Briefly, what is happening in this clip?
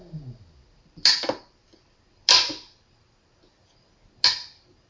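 Briggs & Stratton Etek brushless motor driven by a Kelly brushless controller.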